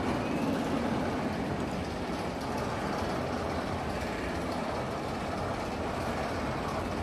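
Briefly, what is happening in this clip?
Mine-train roller coaster train (El Diablo – Tren de la Mina) running along its steel track: a steady rolling noise.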